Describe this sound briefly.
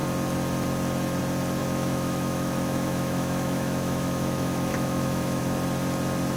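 Steady mechanical hum of an egg incubator running, made of several held tones.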